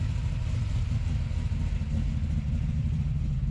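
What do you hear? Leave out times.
565 cubic inch big-block Chevrolet V8 in a Holden HQ Monaro idling steadily close by.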